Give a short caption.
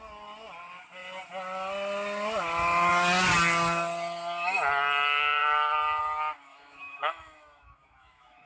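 Racing underbone motorcycle accelerating hard toward the listener, its engine note climbing in pitch through gear changes.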